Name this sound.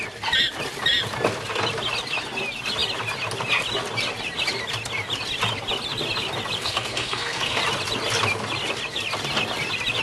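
quail chicks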